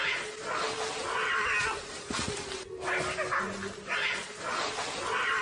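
A cat caterwauling: several drawn-out yowls in a row, over a steady low tone.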